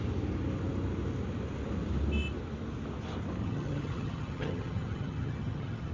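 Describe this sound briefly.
Diesel engines of two Caterpillar hydraulic excavators (a Cat 336 and a Cat 345) running steadily under load while digging and swinging, with a wavering hydraulic whine over the engine hum.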